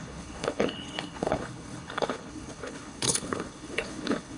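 Slate pencil being bitten and chewed: an irregular string of sharp crunches and clicks, about three a second.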